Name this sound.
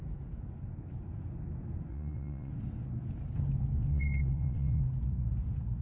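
car interior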